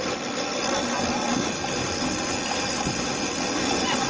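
Steady hiss of wind and rushing sea water, with no distinct event standing out.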